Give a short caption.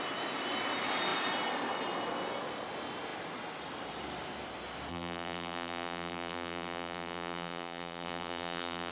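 Road traffic passing on a street.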